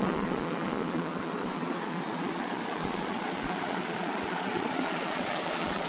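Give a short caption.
Stream water rushing steadily over rocks.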